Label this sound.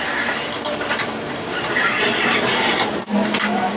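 combination square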